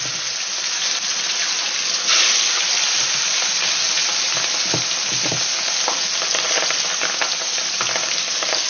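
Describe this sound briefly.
Pork frying in hot oil in a pan, a steady sizzle with occasional sharp clicks and pops.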